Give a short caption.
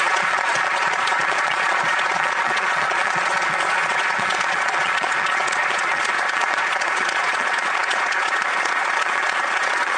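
A chamber full of members of parliament giving a standing ovation: many people clapping steadily and without a break.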